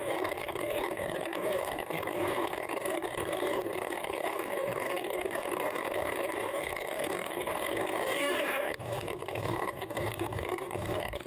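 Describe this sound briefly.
Pintail longboard's wheels rolling fast on asphalt: a loud, steady, gritty roar.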